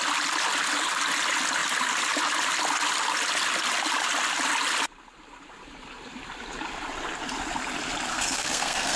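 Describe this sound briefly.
Shallow stream running over stones: a steady burble and rush of water.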